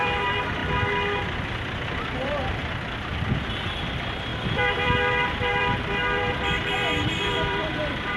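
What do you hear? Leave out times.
Busy road traffic at a city intersection: engines and road noise throughout, with vehicle horns honking repeatedly.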